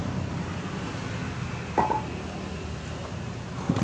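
Two sharp knocks of wooden boards being handled, about two seconds apart, over a steady low hum; the saw is not running.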